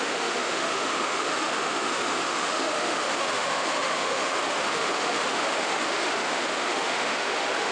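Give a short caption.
Steady rush of a shallow stream running fast over boulders and stones.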